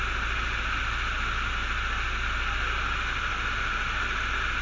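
Go-kart engines idling while the karts wait in line: a steady, muffled low drone with a constant hiss over it, unchanging throughout.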